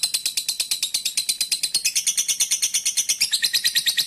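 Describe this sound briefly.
Lovebird's long chattering trill (ngekek panjang).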